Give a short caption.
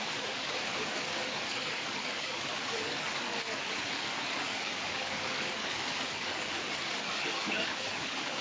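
Heavy rain pouring onto a paved street, a dense, steady hiss of water with no let-up.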